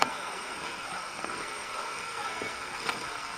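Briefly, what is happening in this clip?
Inflatable ring sliding down a waterslide.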